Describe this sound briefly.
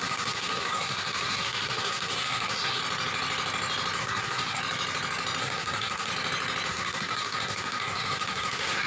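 A machine running steadily, a low hum with a held whine over it.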